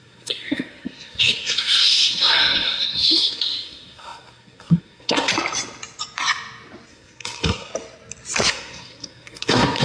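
Scattered clicks and short rustles, typical of a handheld phone being moved and handled against its microphone, over a faint steady hum.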